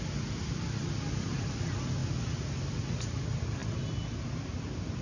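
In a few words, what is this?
background noise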